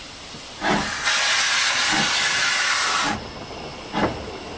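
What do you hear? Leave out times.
Hunslet 0-6-0 saddle tank steam locomotive starting away.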